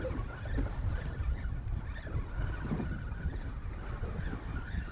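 Wind buffeting the microphone on an open boat, a steady low rumble, with waves lapping at the hull.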